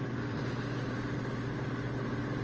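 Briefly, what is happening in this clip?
Steady low hum of room tone, unchanging throughout, with no other events.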